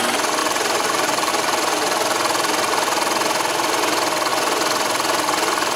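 Milling machine spindle running while a 3/16-inch three-flute carbide end mill cuts a slot in G9 glass-reinforced melamine sheet, a steady noisy cutting sound. A faint low hum drops out less than half a second in.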